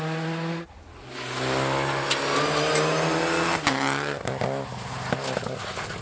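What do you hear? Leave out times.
Rally cars driven hard through a bend, one after another, each engine revving up steeply and dropping back at gear changes. The sound cuts abruptly from one car to the next several times.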